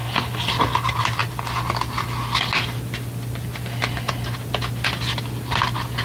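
Small clicks, taps and rustles of fingers handling and pressing a rolled piece of craft foam as its glued edges are joined, with a sharp tap about two and a half seconds in and another near the end. A low steady hum runs underneath.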